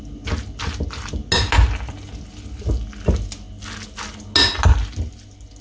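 A metal spoon stirring a mayonnaise-dressed salad in a glass bowl: a run of short, soft scraping strokes, with two louder clinks of the spoon against the glass about one and a half seconds in and again about four and a half seconds in.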